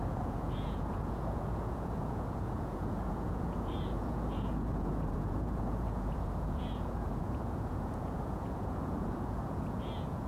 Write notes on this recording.
equipment used: Sound Devices Recorder, Colvert sur la rivière des Mille-îles à l'heure de pointe près de l'autoroute 15